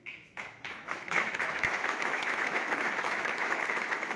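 Audience applauding: a few scattered claps at first, swelling into full, steady applause about a second in.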